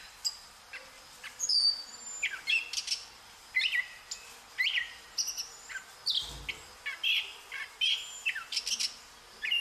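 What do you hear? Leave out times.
Birds chirping: many short, high calls, often falling in pitch, following one another in quick, uneven succession.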